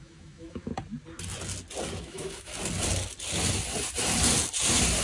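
A paint roller loaded with paint being rolled over a wall, making a noisy rolling sound in repeated strokes that starts about a second in and grows louder.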